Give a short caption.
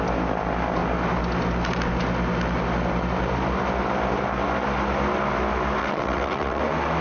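Diamond DA42 twin's propeller engines running steadily while the aircraft taxis, heard from inside the cabin.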